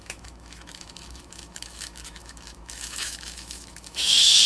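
Foil wrapper of a baseball card pack crinkling faintly as it is handled, then ripped open with one loud tear lasting just under a second near the end.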